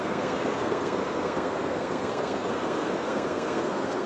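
Fast river current rushing over a rocky riffle close to the microphone, a steady, even rush of water.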